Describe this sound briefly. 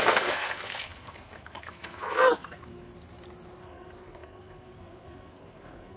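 Water splashing in bouts.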